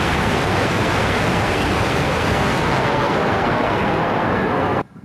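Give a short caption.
E5 series Tohoku Shinkansen passing straight through a station at high speed.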